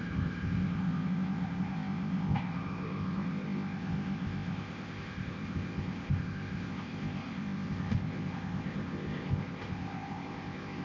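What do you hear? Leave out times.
Steady low hum of an airliner cabin's ventilation, with faint steady whining tones above it and scattered light knocks.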